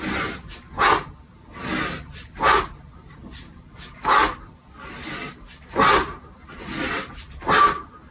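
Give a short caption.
Heavy breathing from a man doing one-handed 24 kg kettlebell swings.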